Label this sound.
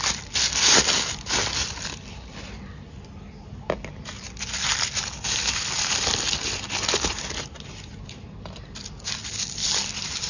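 plastic wrapping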